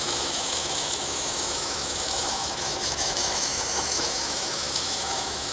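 Garden hose spraying water onto a freshly sawn wooden slab, a steady hiss.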